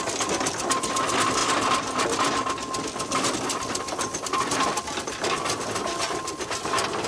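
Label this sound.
steam train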